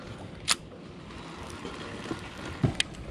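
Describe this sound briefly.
Baitcasting reel during a cast and retrieve: the spool whirs briefly as line pays out.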